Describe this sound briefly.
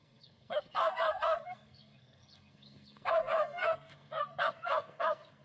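Boar-hunting dogs barking in two rapid bursts of short barks.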